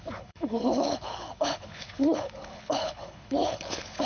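A string of short vocal sounds, several a second, each bending up and down in pitch.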